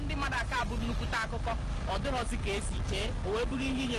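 A man talking over a loud, steady low rumble.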